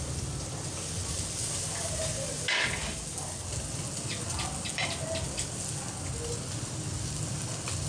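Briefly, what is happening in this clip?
Pork chops and hot dogs sizzling on a small charcoal grill, fat spitting over the glowing coals in a steady hiss. A few sharp clicks stand out.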